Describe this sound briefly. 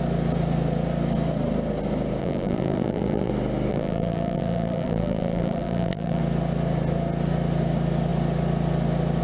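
Barreto tracked stump grinder's gasoline engine running hard and steadily, its note shifting a few times as the load on the cutter wheel changes.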